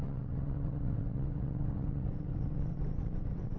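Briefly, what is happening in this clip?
Motorcycle engine running under way, heard from the rider's seat. Its pitch climbs slowly in stretches and dips briefly a few times as the throttle changes.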